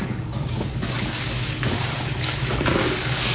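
A large cardboard box being handled and shifted: rustling and scraping of the cardboard and its packing, with a few light knocks, over a steady low hum.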